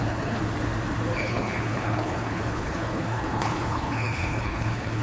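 Steady low hum of a sports hall, with short high squeaks of shoes on the wooden court and a couple of sharp clicks, about two seconds in and again about a second and a half later.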